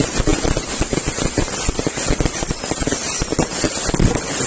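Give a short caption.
Fireworks display in a dense, continuous barrage: rapid bangs and crackling with no pause.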